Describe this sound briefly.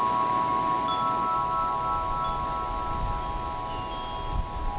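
Wind chimes ringing: several notes struck again and again and left to ring, overlapping one another.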